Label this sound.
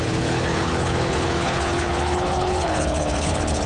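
car engine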